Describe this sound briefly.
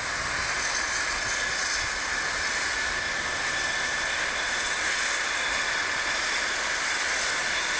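Ambulance helicopter's turbine running steadily, a continuous high whine over a rushing noise.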